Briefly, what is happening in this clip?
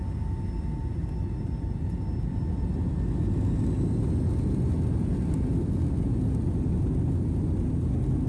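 Boeing 757-200's jet engines spooling up to takeoff power, heard from the cabin over the wing.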